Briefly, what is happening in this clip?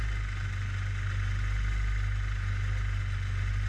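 Go-kart engine idling steadily, heard close from the kart itself.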